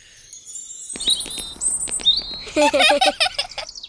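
High chirps and twitters like birdsong, over a run of light clicks, rising to a louder warbling flurry near the end.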